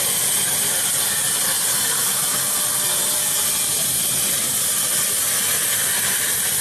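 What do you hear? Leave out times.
Saw mill band saw blade cutting lengthwise through a log, a loud steady high-pitched hiss of the blade in the wood with the machine running under it.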